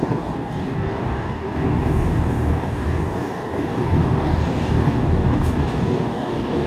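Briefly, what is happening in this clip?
Heavy diesel truck tractor units (a DAF XF, a Volvo FH and Scanias) pulling away one after another in a convoy, their engines running steadily.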